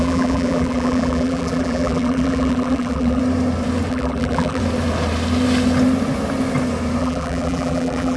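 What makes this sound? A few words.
excavator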